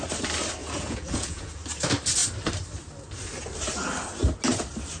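Small objects being handled and shifted on a workbench during a search for a missing part: light rustling and scattered clicks, with two sharp knocks close together near the end.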